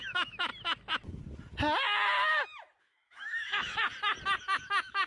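Rapid bursts of laughter, broken about one and a half seconds in by a short high scream. After a brief silence, more quick bursts of laughter follow.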